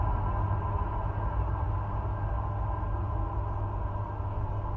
I heard this air condition which was very loud and walked off the path to record it. So I set up my equipment, stuck my contact mics on, and then managed to record it for about 10 seconds, before it turned off..
Recorded with two JrF contact microphones to a Tascam DR-680.